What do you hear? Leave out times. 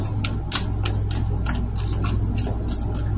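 Deck of tarot cards being shuffled by hand: a steady run of quick, irregular card snaps and flicks, over a steady low hum.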